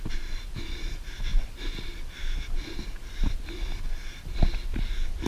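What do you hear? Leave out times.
A trail runner breathing in a steady rhythm while running, with footfalls and a low rumble on the handheld camera's microphone.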